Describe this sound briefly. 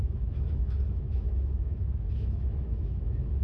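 Kochuveli–Sri Ganganagar Express passenger train running at speed, heard from on board: a loud, steady low rumble with faint clicks and knocks scattered irregularly through it.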